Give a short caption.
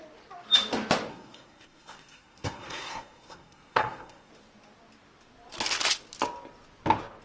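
Metal baking tray slid out along a toaster-oven rack and set down on a bench: a series of separate clanks, knocks and scrapes.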